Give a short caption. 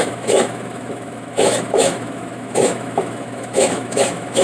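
Coconut being grated on a stool-mounted coconut grater.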